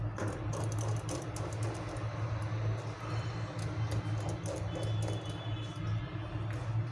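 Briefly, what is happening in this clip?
Small clicks and taps of a precision screwdriver working the tiny screws of an opened Honor 8X phone's midframe.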